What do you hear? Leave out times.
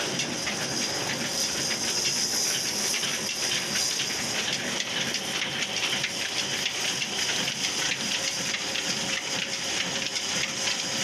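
Old diesel engine running steadily while it drives a wood-cutting band saw by belt, the saw machinery running with a steady high hiss over the engine's rumble.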